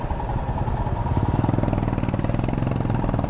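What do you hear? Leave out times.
Motorcycle engine running as the bike rides through slow traffic.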